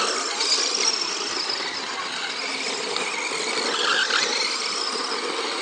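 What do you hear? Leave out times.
Electric 4WD RC car's motor whining and gliding up and down in pitch as it is driven hard, with its tyres spinning and scrabbling on loose dirt as it drifts.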